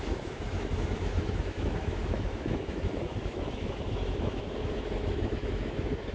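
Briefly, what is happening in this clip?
Wind noise on the microphone: a steady low rumble over a noisy background.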